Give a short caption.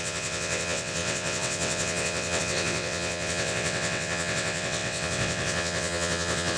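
Boat engine running steadily, a fast, even pulse that does not let up.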